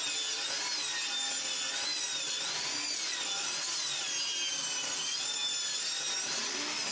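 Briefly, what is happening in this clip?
Benchtop table saw running and cutting through a plywood panel as it is fed across the table: a steady high whine that wavers up and down in pitch under the load of the cut.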